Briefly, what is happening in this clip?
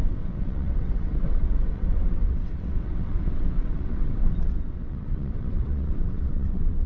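In-cabin sound of a 2010 Skoda Fabia II's 1.6 TDI four-cylinder diesel engine and tyres on a wet road: a steady low rumble.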